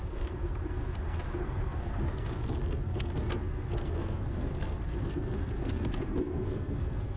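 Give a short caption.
Wind rumbling steadily on the microphone of a racing bicycle at speed, with frequent clicks and rattles from the bike over rough ground.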